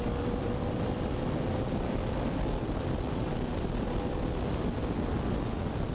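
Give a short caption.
Suzuki Hayabusa's inline-four engine heard from the rider's seat at highway speed, over steady wind rush. The engine note rises and falls several times.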